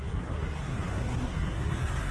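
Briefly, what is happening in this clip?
Street traffic.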